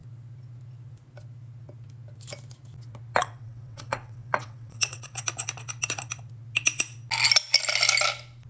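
Glass and bottle clinks and taps on a stone countertop, becoming a quick run of clinks, then ice cubes poured clattering into a glass for about a second, over a low steady hum.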